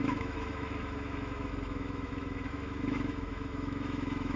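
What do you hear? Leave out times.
Road vehicle's engine running at a steady cruise, with road and wind noise.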